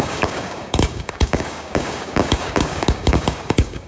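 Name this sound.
firecrackers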